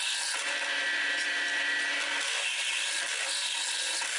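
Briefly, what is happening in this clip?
Bench drill press running, its bit cutting through a flat steel bar with a steady whine.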